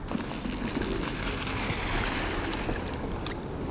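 Steady rushing noise of wind and water, with a few faint ticks near the end.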